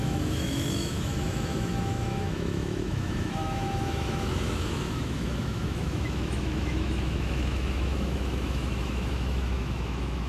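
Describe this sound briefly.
Passenger train carriages running past over a railway level crossing.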